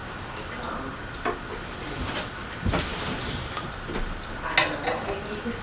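A few scattered, irregular light clicks and knocks of metal ceiling-fan hardware being handled on a metal rack, over a faint steady background.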